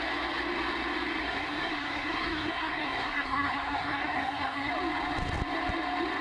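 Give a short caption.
Galaxy DX-2547 CB base station receiving through its speaker: a steady wash of band static and skip noise with faint, garbled distant voices and steady whistling tones, while the channel knob is turned.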